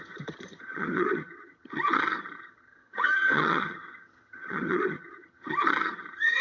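A horse neighing: a series of about seven whinnies roughly a second apart, several beginning with a high rising note.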